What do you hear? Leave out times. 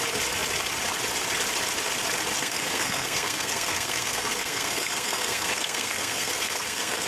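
Steady rain falling, an even dense hiss.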